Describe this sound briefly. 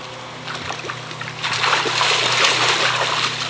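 Pool water splashing and sloshing as a child ducks under and swims.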